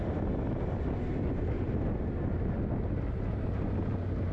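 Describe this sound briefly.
Yamaha TDM900's 900 cc parallel-twin engine running steadily as the motorcycle cruises, with wind rush on the microphone.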